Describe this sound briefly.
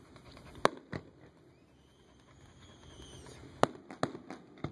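Fireworks display: aerial shells bursting with sharp bangs at irregular intervals, some in quick clusters, over a low steady background rumble.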